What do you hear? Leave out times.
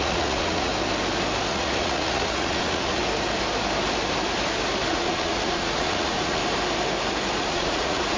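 Steady drone of the B-25 Mitchell bomber's twin radial engines and propellers in cruise, heard from inside the cockpit with airflow noise over it.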